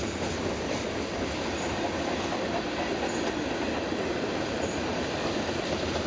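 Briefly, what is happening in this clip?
Freight train's tank cars and gondolas rolling past close by: a steady, loud noise of steel wheels running on the rails.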